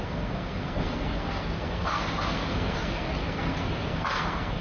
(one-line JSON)
{"title": "Victoria Square, London. - Victoria Square Building Work.", "date": "2017-06-30 12:48:00", "description": "Victoria Square is usually a quiet spot in the middle of London. However, on this occasion there was building work taking place at one of the properties. Also one or two impatient drivers. Zoom H2n.", "latitude": "51.50", "longitude": "-0.14", "altitude": "16", "timezone": "Europe/London"}